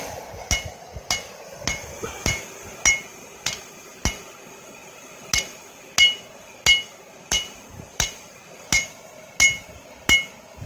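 Hand hammer striking red-hot steel held in tongs on an anvil, drawing the steel out: a steady run of about sixteen blows, roughly one every two-thirds of a second with a short pause midway, many of them with a brief ring. The blows stop about a second before the end.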